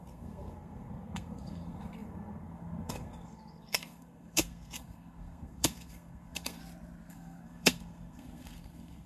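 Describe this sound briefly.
Metal hoe blade chopping into dry, lumpy soil.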